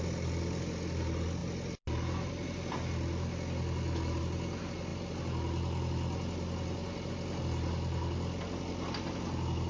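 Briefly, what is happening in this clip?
Diesel engines of a JCB backhoe loader and a tractor running.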